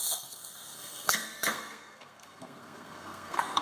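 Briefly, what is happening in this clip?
Automatic soda bottle filling machine running.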